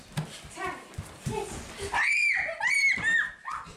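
Children shrieking: two high-pitched squeals in the second half, during a chasing game. Before them, low thumps of bare feet running on a wooden floor.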